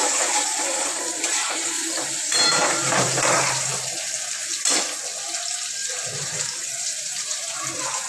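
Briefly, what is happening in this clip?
Chopped onions and tomatoes sizzling in oil in a metal kadai, with a metal spoon stirring and scraping and clicking against the pan.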